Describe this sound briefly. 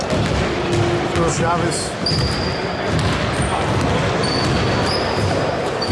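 A basketball bouncing on a hardwood gym floor during play, with players' voices echoing around the large hall.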